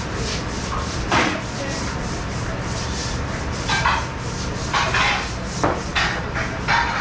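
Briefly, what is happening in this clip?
Stiff-bristled deck brush scrubbing a wet kitchen floor.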